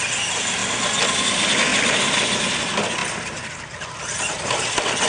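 Two R/C monster trucks racing on a dirt track: a dense, steady noise of their motors and tires on dirt, starting right at the launch, easing off about four seconds in as the trucks move away, then building again near the end.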